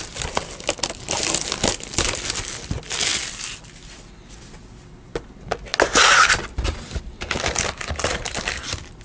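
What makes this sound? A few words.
plastic wrap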